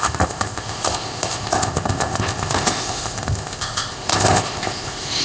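Typing on a computer keyboard: a run of irregular keystroke clicks that stops shortly before the end.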